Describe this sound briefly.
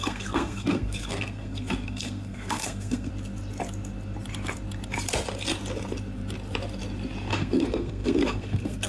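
Hard ice being bitten and crunched between the teeth, close to the microphone.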